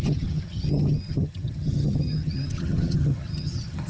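Birds calling in short, high, level whistles, repeated many times, over a heavy, uneven low rumble.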